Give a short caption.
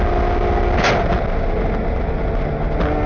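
BMW E46 M3 race car's inline-six engine running hard, heard from inside the cockpit, its pitch stepping a few times.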